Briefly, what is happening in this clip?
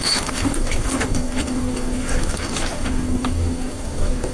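Fishing reel being cranked to bring up a hooked fish on a bent rod: irregular light clicks and ticks over a steady low hum.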